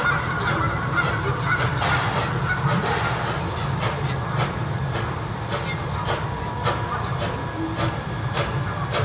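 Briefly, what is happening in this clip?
Steam locomotive working slowly toward the listener with a passenger car, a steady low rumble with a rapid patter of clicks from the exhaust and wheels on the rail joints.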